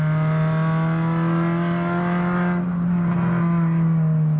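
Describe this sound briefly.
Car engine heard from inside the cabin, running at high revs.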